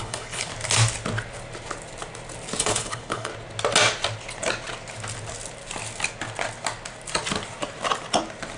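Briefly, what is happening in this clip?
Hands unpacking a Panini Spectra basketball hobby box: scattered taps, clicks and rustles of wrapping and cardboard as the box is opened and its inner box handled.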